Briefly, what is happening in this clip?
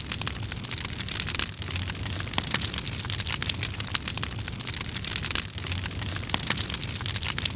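Fire crackling: a steady dense crackle and hiss, thick with sharp pops, over a low rumble.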